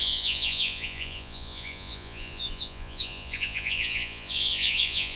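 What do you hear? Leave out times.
Several songbirds singing together.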